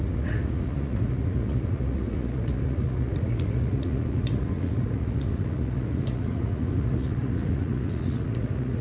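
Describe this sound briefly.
KRL Commuter Line electric train heard from inside the carriage while running, a steady low rumble of wheels on the track.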